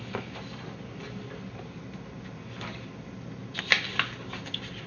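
Photographs and papers being handled on a table: soft rustling with a few sharp clicks about four seconds in, over a steady low room hum.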